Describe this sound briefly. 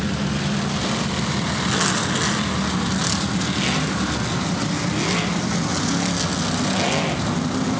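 A pack of modified race cars' engines running together as the field circles the track: a steady, dense engine drone with no break.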